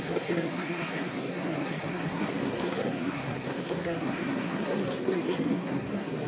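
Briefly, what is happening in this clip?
Union Pacific freight train's coal cars rolling past at speed: a loud, steady rumble and clatter of steel wheels on the rails, with faint high ringing tones.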